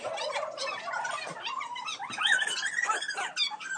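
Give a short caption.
Children's voices talking and calling out in the background, with no clear words.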